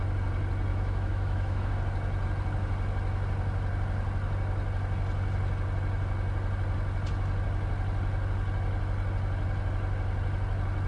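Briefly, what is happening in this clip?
A single-engine propeller aircraft's engine runs steadily, heard from inside the cockpit.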